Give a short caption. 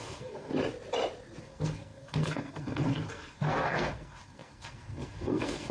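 Water running and splashing as green beans are washed in a plastic bowl of water, with several sharp knocks and splashes.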